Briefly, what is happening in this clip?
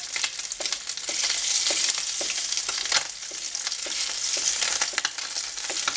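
Rice and egg mixture frying in hot oil in a glazed clay cazuela: a steady sizzle with many sharp crackles and pops, as a slotted spoon pushes more of the mixture into the pan.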